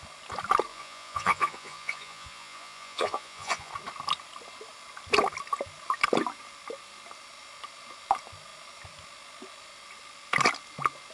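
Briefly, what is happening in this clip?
Seawater splashing and gurgling against a camera housing bobbing at the surface: irregular slaps and sloshes, heard from half under the water line, over a faint steady tone.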